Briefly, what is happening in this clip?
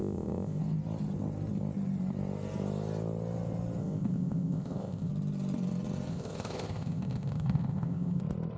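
Sport ATV and dirt bike engines running on the move, revving up and down repeatedly over a steady low engine note.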